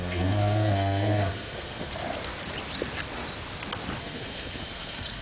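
A cow moos once, a low, wavering call of about two seconds at the start. About three and a half seconds in there is a single short click.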